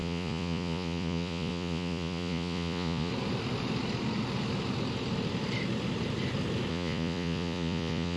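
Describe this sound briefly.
Diesel engines of a compact track loader and a flatbed truck running steadily at close range.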